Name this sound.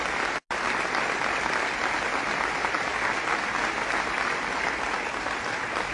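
applause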